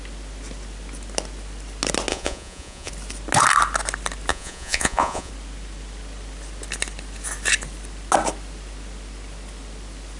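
Hollow plastic surprise-egg capsule handled and opened by hand: scattered plastic clicks, with a burst of crackling about three and a half seconds in, then lighter clicks and rustles as the small plastic toy figure is taken out and turned in the fingers.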